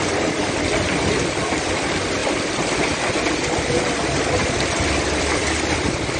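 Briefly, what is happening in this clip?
Hail mixed with rain pelting the paving, steps and parked cars: a steady, dense hiss of many small impacts.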